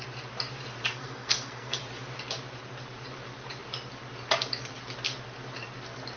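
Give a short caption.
Close-miked eating sounds: scattered sharp clicks and wet mouth smacks of chewing fried whole tilapia and bread and picking the fish apart by hand, over a steady low hum.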